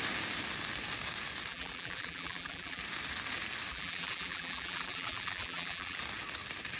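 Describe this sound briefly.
A firework burning with a long, steady hissing spray of sparks.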